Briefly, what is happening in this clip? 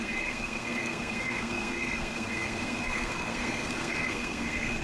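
Water trickling and running over the rocks of a shallow creek.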